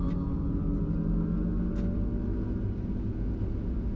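Cabin noise of a GMC Hummer EV, an electric pickup, accelerating on a dirt off-road course: a steady, loud low rumble of tyres and drivetrain with no engine note. Two light knocks come through, about a third of a second in and about two seconds in.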